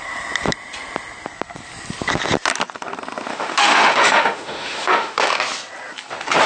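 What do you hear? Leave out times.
Irregular rustling and clattering.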